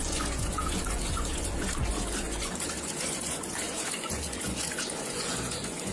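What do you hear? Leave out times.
Water trickling and splashing steadily down a homemade cement waterfall fountain, with many small drips and splashes.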